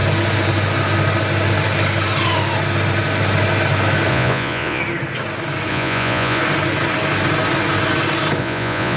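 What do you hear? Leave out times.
A few light knocks.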